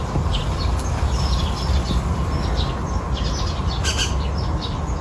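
Small birds chirping in quick short high notes, a little louder about four seconds in, over a steady low rumble.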